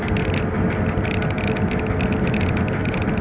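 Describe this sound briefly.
Cab of a class 750 diesel-electric locomotive hauling a freight train: the diesel engine runs steadily with a constant hum, over wheel and rail noise and scattered clicks and rattles.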